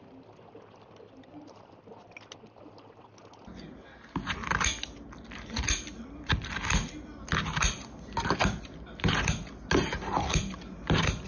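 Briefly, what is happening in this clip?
A kitchen knife chopping on a cutting board.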